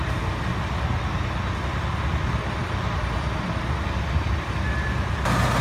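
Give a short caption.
Steady low rumble of fire engines running at a fire scene.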